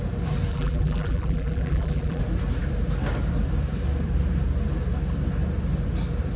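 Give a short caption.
Steady low hum of a running laundry machine, with a faint constant whine over it. Light rustling and scattered clicks from clothes and the machine being handled sound on top.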